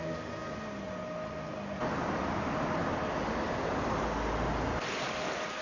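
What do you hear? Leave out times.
Electric commuter train noise: a rushing rumble that swells and fades in a few passes, over a steady high hum.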